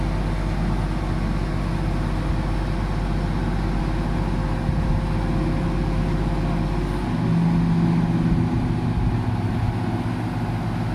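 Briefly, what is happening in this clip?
Diesel engine of a 150-tonne Grove truck crane running steadily under hoisting load.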